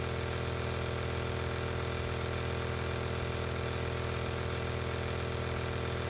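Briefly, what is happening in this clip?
Compressor nebulizer running steadily: a constant motor-pump hum with a hiss of air.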